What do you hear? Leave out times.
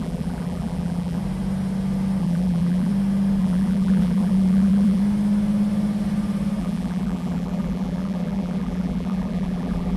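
Solaris Urbino III 12 city bus's diesel engine heard from inside the bus, pulling under a kickdown up toward about 90 km/h with a loud, steady drone.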